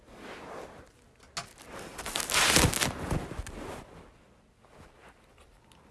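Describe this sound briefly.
A few soft knocks.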